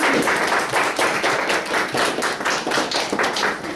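Guests applauding: many hands clapping together in a dense patter that dies away near the end.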